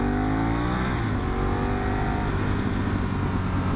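Ducati 1198's L-twin engine pulling up through the revs for about two seconds, dropping back about a second in, then running on with a steady low rumble at low road speed.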